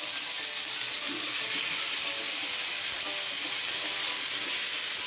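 Buttermilk-soaked bread pieces sizzling in hot oil on a tawa, together with a tempering of mustard seeds, green chillies and curry leaves: a steady frying hiss.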